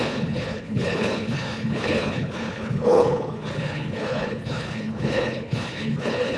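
A man breathing hard in short, forceful exhalations about once a second, in time with his kettlebell swings, while he is winded partway through a workout finisher.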